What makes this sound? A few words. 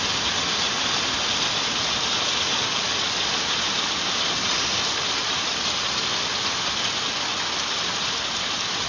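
rain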